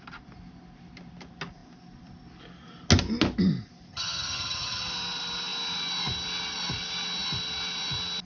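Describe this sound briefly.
Scattered clicks and knocks of small parts and tools being handled while a steering wheel is fitted to a hydraulic steering helm.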